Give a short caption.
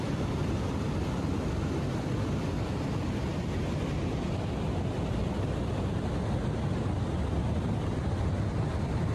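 Loud, steady rushing of white water pouring over boulders in a mountain river.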